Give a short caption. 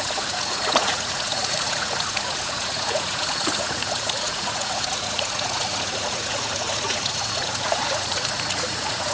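Shallow creek water running and trickling over rock ledges as a steady, even rush, broken by a few sharp clicks or knocks.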